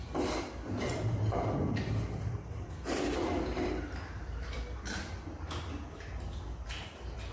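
Close-up eating sounds: a person chewing with wet mouth noises and smacking in short, irregular bursts about every second.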